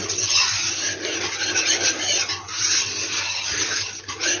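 Wire whisk stirring a thick, creamy milk mixture in a frying pan, its wires scraping and rubbing against the bottom of the pan in quick, irregular strokes.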